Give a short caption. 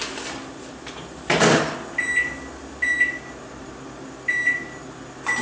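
Microwave oven being started.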